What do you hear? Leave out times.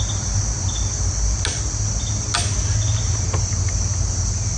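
Insects chirping outdoors.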